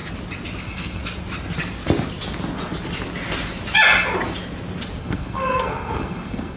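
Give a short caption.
Three short, high cries from a young pet at play, each sliding down in pitch.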